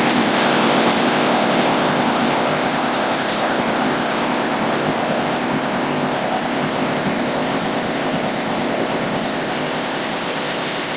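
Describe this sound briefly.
Ocean surf: small waves breaking and washing onto a flat sandy beach, a steady rushing hiss that swells slightly now and then.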